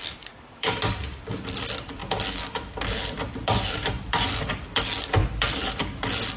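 Ratchet wrench clicking in a steady series of short back-and-forth swings, about two a second, starting about a second in. It is running down the central hub nut that holds the rear wheel bearing.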